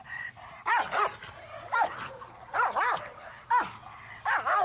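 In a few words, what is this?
dog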